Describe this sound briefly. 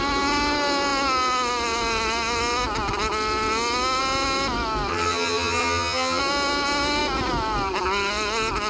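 Chinese 125cc four-stroke dirt bike engine running hard on a trail ride, its pitch rising and falling constantly with the throttle and gear changes.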